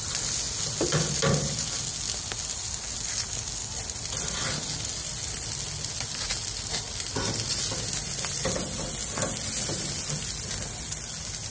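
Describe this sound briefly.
Salmon fillets sizzling on a grill over hot coals, a steady hiss throughout.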